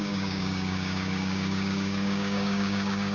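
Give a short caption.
Renault hatchback's engine held at high revs through a burnout, the pitch stepping down and back up a few times, over the noise of the spinning tyres.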